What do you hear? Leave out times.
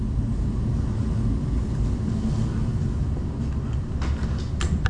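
Low, steady rumble of movement and handling noise on a body-worn camera as a player moves through an indoor arena.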